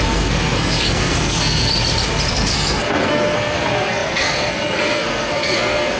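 Steady low rumble of city street traffic, which cuts off abruptly about two and a half seconds in and gives way to quieter ambience with a faint steady hum.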